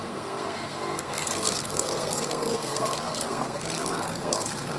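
Cooled sugar syrup poured from a plastic bowl onto sliced young mango in a plastic container, splashing and trickling, starting about one and a half seconds in.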